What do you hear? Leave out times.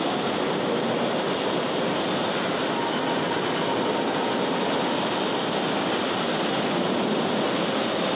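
Bargstedt TLF 411 panel storage gantry travelling along its overhead rails with a steady rolling mechanical noise.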